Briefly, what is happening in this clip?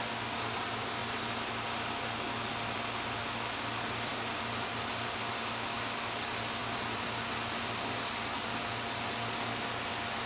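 Rice milling machine running.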